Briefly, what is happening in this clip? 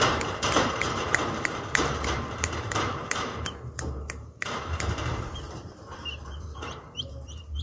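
Green junglefowl chicks peeping in short, high chirps throughout, with several stretches of wing fluttering and scuffling as they crowd together in a wire cage.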